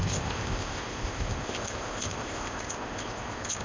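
A few faint, short clinks, typical of a horse's metal bit and bridle tack as it is ridden at a walk, over a steady low rumble of wind on the microphone.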